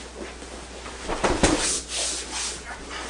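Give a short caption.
Grappling on foam mats: jiu-jitsu gi fabric rustling and bodies shifting and scuffing.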